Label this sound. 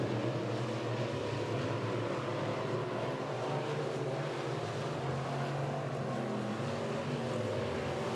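race car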